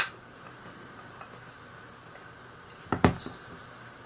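Light clicks of hard model-kit parts being handled and fitted together as a round lid is set onto a scale-model engine block: one sharp click just after the start, then two or three more close together about three seconds in.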